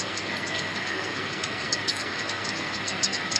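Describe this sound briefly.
Small, irregular metallic ticks and clicks from a roller burnishing tool being turned and handled, its rollers and parts clicking against the cage, over a steady hiss.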